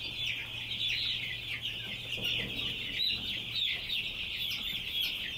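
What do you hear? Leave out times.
A flock of week-old broiler chicks peeping continuously, many high chirps overlapping. The chicks are wet and feeling cold.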